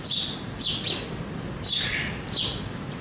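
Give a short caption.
House sparrows chirping.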